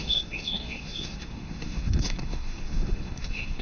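Rustle and light clicks of a nylon cast net and dry leaves being handled as fish are picked out, with one louder thump about halfway through. A small bird chirps several times in quick short notes near the start and again near the end.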